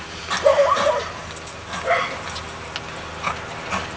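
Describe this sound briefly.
Short animal calls.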